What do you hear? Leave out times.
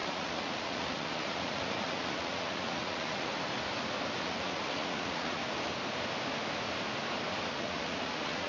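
Steady, loud rushing of a mountain creek's white-water cascade pouring over boulders and logs.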